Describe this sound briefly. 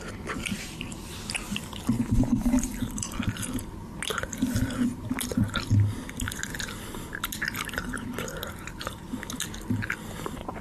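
ASMR mouth sounds: irregular clicks of lips and tongue, with a few louder, lower bursts scattered through.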